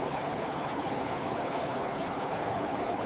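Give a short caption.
Singapore MRT train on the North-South/East-West Line running along an elevated viaduct: a steady rumble of wheels on the rails, getting slightly louder.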